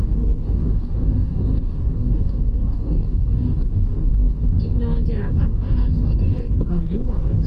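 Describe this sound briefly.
Car engine and road noise inside a moving car's cabin: a steady low rumble with a constant hum.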